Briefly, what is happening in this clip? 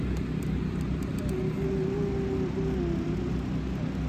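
Steady low rumble of a car driving slowly, engine and road noise.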